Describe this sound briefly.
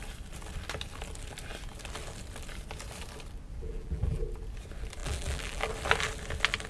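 Blocks of gym chalk crumbled and crushed by hand.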